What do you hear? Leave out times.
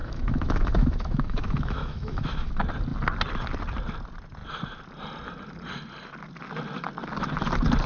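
Mountain bike riding down rocky singletrack: tyres crunching over stones and gravel, with clacks and knocks from the bike over the rough ground and a steady low rumble.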